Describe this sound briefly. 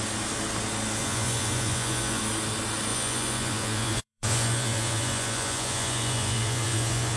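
Electric arc welding on a steel pipe joint: a steady low electrical hum under a smooth hiss, with no crackle or spatter.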